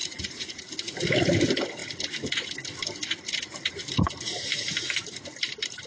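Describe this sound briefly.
Scuba diver breathing through a regulator underwater: a short high hiss on each inhale alternates with a low burst of bubbles on each exhale.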